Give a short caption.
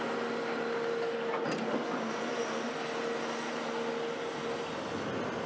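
Caterpillar hydraulic excavator running close by: a steady diesel drone with a whining tone from the engine and hydraulics, and a lower tone that steps in and out as the arm works.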